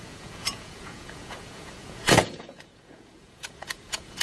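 A single 12-gauge shotgun blast from a Mossberg 500 pump shotgun about halfway through, with a short ring-out. Several light sharp clicks follow near the end.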